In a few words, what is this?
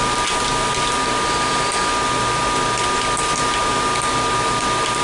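computer mouse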